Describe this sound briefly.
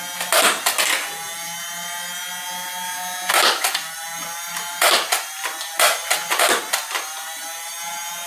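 Nerf Alpha Strike Flyte CS-10 motorised flywheel blaster whirring steadily while it fires foam darts, with about a dozen sharp clacks in small clusters of one to three as darts are shot and knock into plastic cones.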